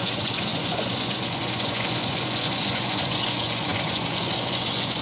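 Beef burger patties frying in hot fat in a cast-iron skillet: a steady sizzle.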